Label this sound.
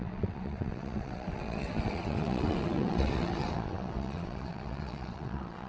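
passing vehicle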